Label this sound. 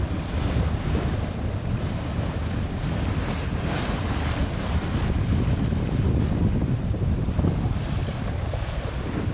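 wind and waves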